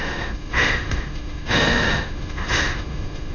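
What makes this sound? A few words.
breathing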